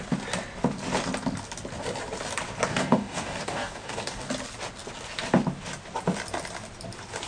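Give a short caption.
Handling noise from a cloth vacuum bag and corrugated plastic fill tube being gripped and shifted while a plastic zip tie is fitted around them: irregular rustling with scattered sharp clicks and knocks.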